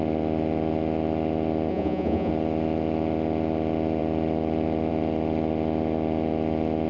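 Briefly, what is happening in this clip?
Powered paraglider trike engine running steadily in flight.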